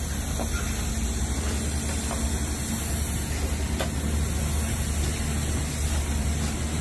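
Heavy construction machinery engine running steadily: a low hum under a constant hiss, with a few faint ticks.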